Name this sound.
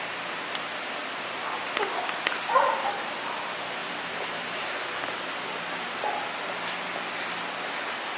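dog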